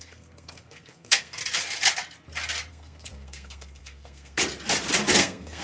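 Metal clattering and rattling of an aluminium stepladder and hand tools being handled, in two bursts of clicks and knocks about a second in and again from about four and a half seconds in.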